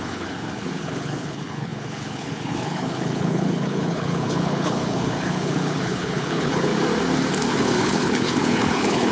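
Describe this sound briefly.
Steady low rumble of motor-vehicle noise that slowly grows louder, with a few faint clicks.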